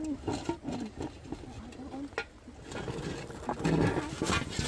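Knocks and scraping of a metal pan being handled over hot ash: a sharp knock about two and a half seconds in, then a burst of scraping with a louder knock near the end.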